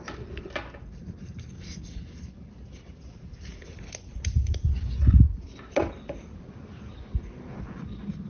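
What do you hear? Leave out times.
Handling noise from a small plastic rechargeable torch being picked up, switched on and moved about on a tabletop: scattered light clicks and taps.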